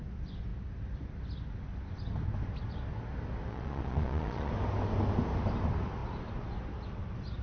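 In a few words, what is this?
birds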